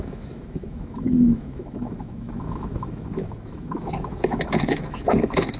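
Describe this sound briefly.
Inside a vehicle rolling slowly over a dirt track: a low rumble from engine and tyres.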